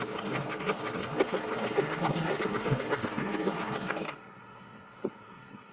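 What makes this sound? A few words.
sewing machine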